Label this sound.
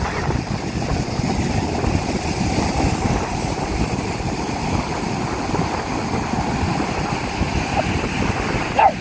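dog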